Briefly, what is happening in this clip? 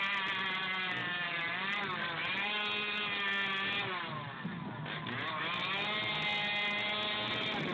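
Two-stroke chainsaw carving a wooden log, the engine revving up and down over and over as the chain goes in and out of the cut.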